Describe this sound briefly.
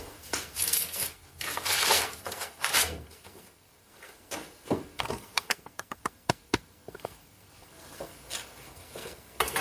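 Workshop handling noises: tools and small objects knocked and set down on a bench.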